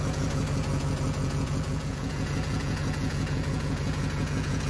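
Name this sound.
diesel engine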